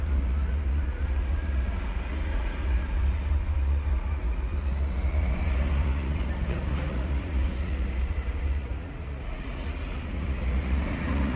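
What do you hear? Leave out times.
Forklift engine running with a steady low rumble as it carries a stack of timber planks.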